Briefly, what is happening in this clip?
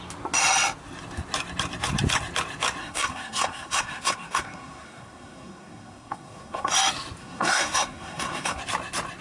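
Chef's knife chopping fresh red chillies on an end-grain wooden cutting board.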